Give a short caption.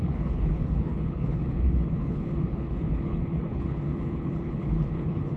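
Cabin noise of an Airbus A320-214 taxiing, heard from a window seat beside the wing: the CFM56 engines at taxi power give a steady hum over a low rumble.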